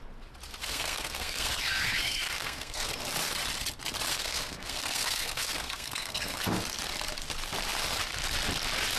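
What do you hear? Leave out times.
Baking parchment and aluminium foil crinkling and rustling as they are peeled back from a roasted joint of meat.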